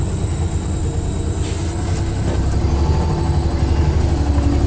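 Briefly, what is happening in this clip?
A truck engine heard from inside the cab, running steadily as the truck drives slowly over a rough dirt track.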